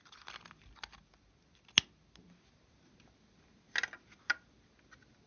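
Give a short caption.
Small plastic cosmetic items, a lip balm tube and a plastic container, being handled by hand, giving scattered clicks, taps and short rustles. One sharp click is the loudest sound.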